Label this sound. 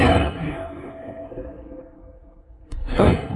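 shotgun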